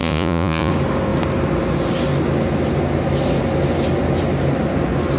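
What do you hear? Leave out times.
A steady low mechanical hum, even throughout, with a few faint clicks over it.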